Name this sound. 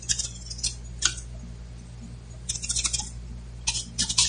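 paintbrush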